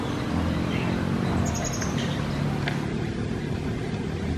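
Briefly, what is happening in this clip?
A steady low engine hum runs throughout.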